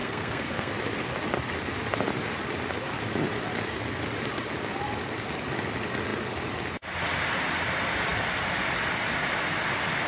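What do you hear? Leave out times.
Heavy rain pouring steadily onto floodwater.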